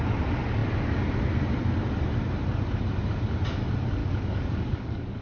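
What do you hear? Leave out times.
City street traffic: heavy vehicles such as buses and trucks running past, with a steady low engine rumble.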